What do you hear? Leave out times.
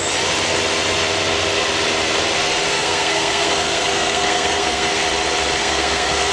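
Hammer drill with a masonry bit boring an anchor-bolt hole into a concrete floor.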